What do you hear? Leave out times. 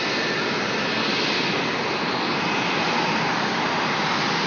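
Airbus A320-200 jet engines running as the airliner rolls along the ground.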